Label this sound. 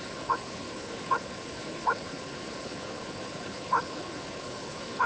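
animal call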